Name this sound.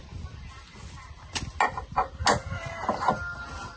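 wood lathe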